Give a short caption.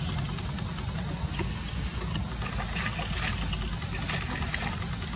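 A steady high insect drone over a constant low rumble, with three brief sharp clicks spread through.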